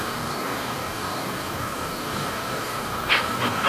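An animal breathing in three or four quick, sharp puffs near the end, over a steady hiss and a faint, steady high-pitched whine.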